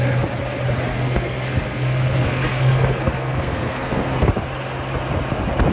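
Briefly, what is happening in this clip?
Jeep driving on a rough track: a steady engine note under a constant noise of rattling, jolts and road noise.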